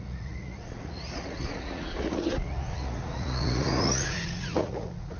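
Brushless electric motor of a Remo Hobby EVO-R 1/8 RC truggy whining at a distance, rising and falling in pitch as the truggy accelerates and slows, with a single knock about five seconds in.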